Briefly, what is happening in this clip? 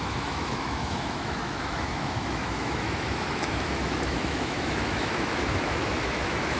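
Mountain stream rushing over rocks: a steady noise of running water that slowly grows a little louder.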